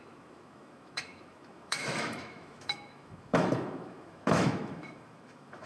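Hammer blows on a bicycle's metal parts: about six irregular strikes, the three loudest in the second half each followed by a metallic ring that dies away.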